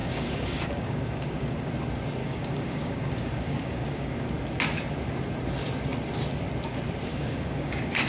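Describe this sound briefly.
Restaurant room noise.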